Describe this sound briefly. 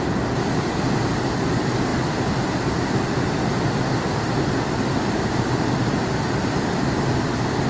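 Steady rush of running water from the creek's falls and cascades.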